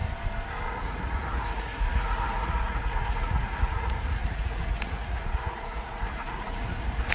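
Steady low rumble of wind and movement on the microphone, with a faint steady hum. Two short sharp clicks come about five and seven seconds in.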